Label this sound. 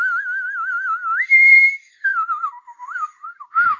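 whistling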